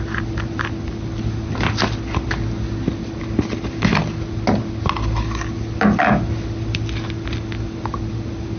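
Small plastic toy makeup containers being handled and opened, with slime being squeezed: scattered clicks and taps, and a few louder sounds about one and a half, three and a half and five and a half seconds in.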